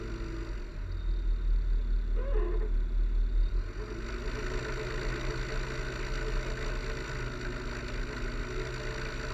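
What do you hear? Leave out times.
A steady engine drone with a heavy low rumble.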